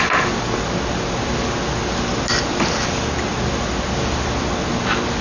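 Light taps and clinks of a small glass bowl and wooden spoon being handled on a wooden table: two quick taps at the start, the loudest sounds here, another sharp clink about halfway with a softer one just after it, and a faint tap near the end, over a faint steady hiss.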